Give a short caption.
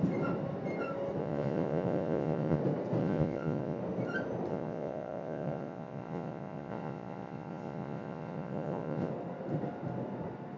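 Mitsubishi IGBT-VVVF inverter and traction motors of a Kintetsu 7000 series electric train whining as it accelerates from a stop.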